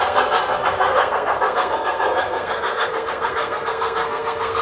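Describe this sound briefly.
O gauge model train rolling past on three-rail track: the cars' wheels click and rumble while the steam locomotives' hiss fades as they pull away.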